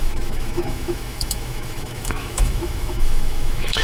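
A few faint, scattered clicks from computer input as text is entered in a software field.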